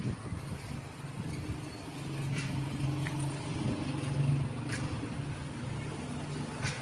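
A motor vehicle engine running steadily nearby, a little louder from about two seconds in, with a few faint clicks.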